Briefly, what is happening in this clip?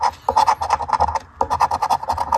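A metal coin scraping the latex coating off a lottery scratch-off ticket in runs of quick back-and-forth strokes, with a few brief pauses.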